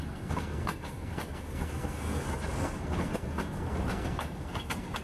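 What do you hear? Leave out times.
Freight train's boxcars rolling past close by: a steady heavy rumble of steel wheels on rail, with a rapid clickety-clack of wheel sets over the rail joints.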